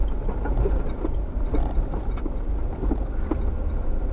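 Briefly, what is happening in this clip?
Off-road vehicle driving slowly over a rough gravel trail: a steady engine note with a low rumble and the odd knock from the surface.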